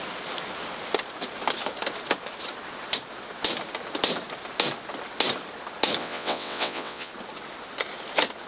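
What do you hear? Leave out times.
Rain hissing steadily.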